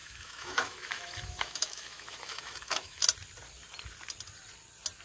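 Irregular sharp clicks and ticks, about seven of them, the loudest about half a second in and a close pair about three seconds in, over faint outdoor background.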